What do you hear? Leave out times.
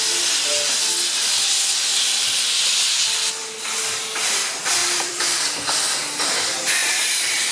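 NSW C36-class steam locomotive 3642 moving off with a loud, steady hiss of steam.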